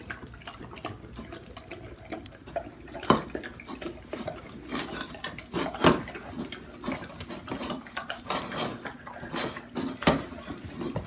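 Dog lapping water from a bowl: a run of quick, irregular wet laps, with a few louder clicks about three, six and ten seconds in.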